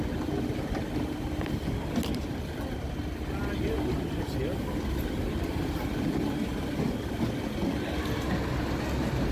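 City street ambience: a steady rumble of passing road traffic mixed with the indistinct voices of passersby, with a couple of sharp clicks about two seconds in.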